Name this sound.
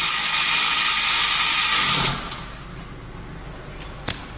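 air ratchet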